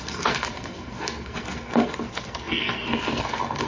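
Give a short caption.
Cookie package wrapper being handled and torn open by hand: scattered crinkles and short rips.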